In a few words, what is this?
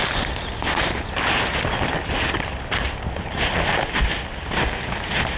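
footsteps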